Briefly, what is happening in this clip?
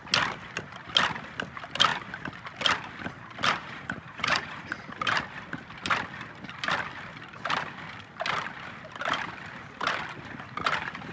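A large uniformed formation keeping a steady beat in unison.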